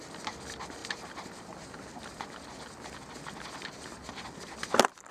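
Dog's claws and paws ticking on the paved sidewalk as it walks, picked up close by a camera riding on the dog. Near the end come a few loud, sudden bursts as the dog's nose and the camera push into a snow bank.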